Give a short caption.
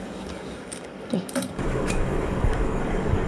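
Metal clicking and rattling from handling a cheap stainless steel hand coffee grinder.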